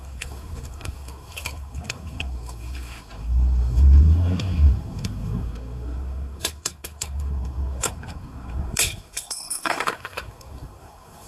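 Screwdriver tip clicking and scraping against the metal at the centre of a steel wheel, with scattered light metallic clinks. A low rumble swells about four seconds in, and a quick cluster of ringing metal clinks comes about nine seconds in.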